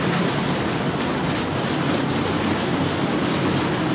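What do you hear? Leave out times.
Outboard-powered center console boats running past, a low engine drone under the rushing wash of water and wind noise on the microphone.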